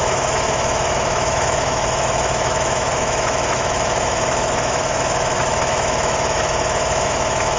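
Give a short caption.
Film projector running: a steady mechanical whir with a constant high hum that stays the same throughout.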